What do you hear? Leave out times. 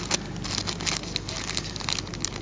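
Light crinkling, rustling and small clicks of hands handling fishing tackle and bait.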